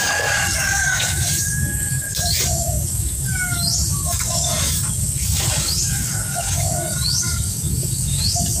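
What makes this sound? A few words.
rooster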